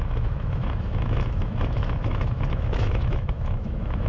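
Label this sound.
bicycle ride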